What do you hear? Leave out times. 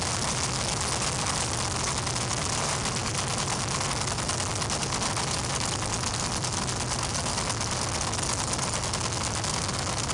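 Lanz Bulldog single-cylinder hot-bulb two-stroke tractor engines running loud and steady while hitched together pulling a loaded trailer.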